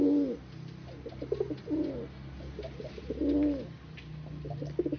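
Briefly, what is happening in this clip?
Domestic pigeons cooing over and over in a quick, continuous run of coos.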